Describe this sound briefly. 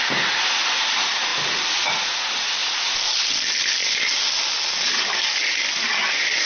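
Stir-frying in a large iron wok over a wood fire: hot oil sizzling, with the clicks and scrapes of a metal spatula.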